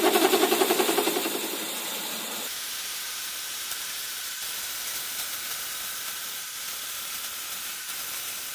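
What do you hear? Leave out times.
Metal lathe spinning a workpiece in its chuck.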